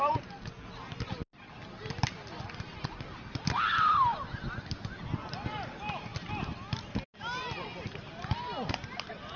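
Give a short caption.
Voices of people at a beach volleyball game.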